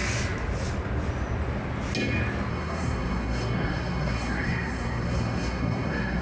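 A stainless steel tumbler clinks once against steel about one and a half seconds in, a sharp knock with a short metallic ring. Around it, faint rustling of hands mixing flour and water in a steel bowl.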